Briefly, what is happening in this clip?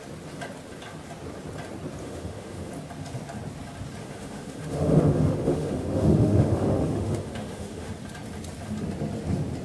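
Rolling thunder rumbling over steady rain on a metal roof.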